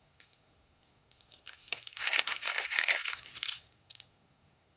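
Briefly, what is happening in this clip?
Small plastic bags of diamond-painting drills crinkling as they are handled: three short spells.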